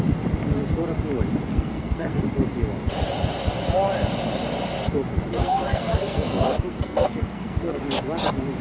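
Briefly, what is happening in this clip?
Muffled, indistinct voices over rumble and knocking on the camcorder microphone.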